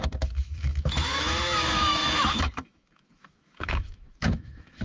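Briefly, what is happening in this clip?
Knocks and rattles of the RV's lower dash panel being fitted back into place.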